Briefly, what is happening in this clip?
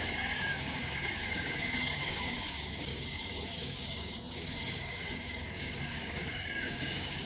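Wooden bowl spinning on a lathe while a long turning tool cuts its inside, a steady hissing shear as shavings come off.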